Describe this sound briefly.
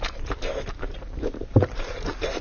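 Close-miked chewing of grilled sausage: an irregular run of short mouth clicks and smacks.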